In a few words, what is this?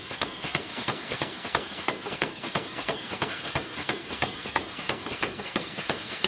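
power hammer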